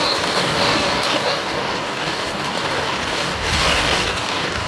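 Heavy rain hitting a car's roof and windshield in a severe thunderstorm, a steady dense hiss that swells louder for about a second a little past the middle.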